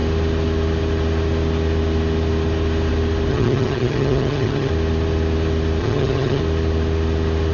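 Cessna 172 Skyhawk's piston engine and propeller droning steadily, heard from inside the cabin.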